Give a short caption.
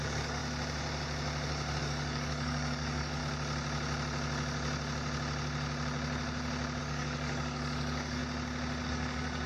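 Ford 555A backhoe's three-cylinder diesel engine running steadily near idle while the backhoe arm is worked, the engine note shifting slightly a few times.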